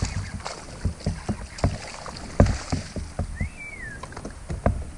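A hooked bass splashing and thrashing at the water's surface as it is reeled up to a kayak, with irregular knocks and thumps against the kayak. A single short whistled chirp sounds a little past halfway.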